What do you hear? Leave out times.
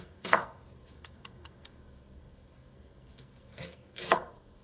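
Kitchen knife cutting an onion on a wooden cutting board.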